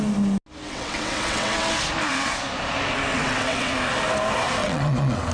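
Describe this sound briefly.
Rally car engine running hard on a closed stage, its pitch rising and falling with throttle and gear changes.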